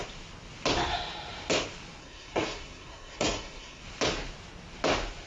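Footsteps of someone marching in place with raised knees, sneakers landing on a foam floor mat: faint, even thuds a little more than one a second.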